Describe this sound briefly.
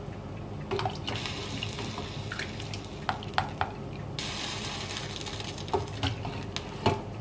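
Boiled chicken feet being scooped with a slotted ladle from a steel pot of water into a pot of broth: water dripping and splashing off the ladle, with many short knocks of the ladle against the steel pots.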